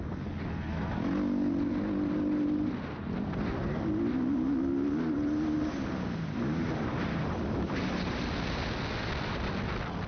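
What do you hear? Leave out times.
Motocross bike engine revving hard while being ridden.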